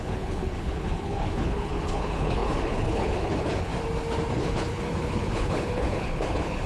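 Hankyu 8000-series electric train running, heard from inside the car: a steady rumble of wheels on rail with clicks over the rail joints and a faint whine that rises slightly in pitch.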